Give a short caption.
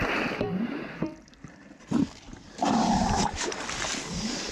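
Hands digging into a mud-shrimp burrow in wet ground, in irregular bursts of scraping and handling noise with a few sharp clicks.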